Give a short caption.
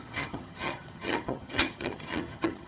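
Hand screwdriver turning out an old, worn number 8 screw from a camper's aluminum drip rail.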